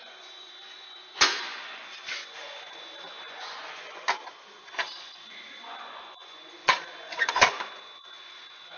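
Sharp clicks and knocks from a hand working the front-panel switch and knob of a Miller XMT 350 CC/CV welder, several in all, the loudest about a second in and again near the end, over a faint steady high whine.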